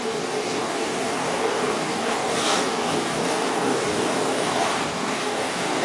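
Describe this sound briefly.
Steady whirring hum of kitchen machinery, such as a fan or burner, with scattered sharp clicks and knocks of utensils and cookware.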